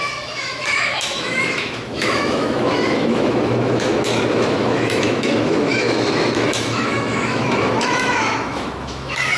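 Children's voices, talking and calling while they play, with scattered sharp clicks and knocks.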